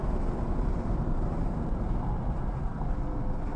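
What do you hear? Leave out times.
Chevrolet Camaro ZL1 1LE's supercharged 6.2-litre V8 driven hard around a race track, with heavy wind and tyre noise.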